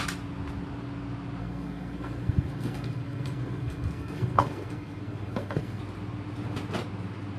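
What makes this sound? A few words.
Lego bricks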